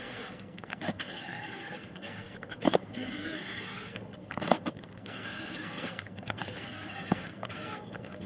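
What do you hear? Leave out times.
Cordless electric precision screwdriver whining in about five short runs, its pitch wavering as it backs small screws out of a plastic radio casing. Sharp clicks of screws and plastic come between the runs.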